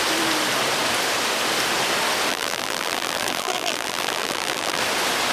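Steady rush of a waterfall and creek.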